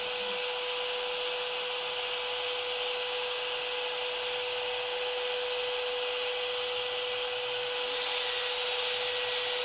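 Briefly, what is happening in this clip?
Router motor on a hobby CNC router running steadily at speed with a constant whine as the machine carries out its program.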